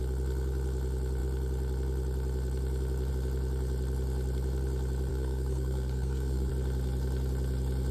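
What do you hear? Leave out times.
2016 Audi S4's supercharged 3.0-litre V6 cold-starting through long-tube headers, an 034 X-pipe and the stock rear mufflers.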